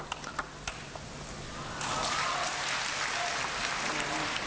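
Table tennis rally ending: a few sharp clicks of the ball off bats and table, then the crowd applauding from about two seconds in.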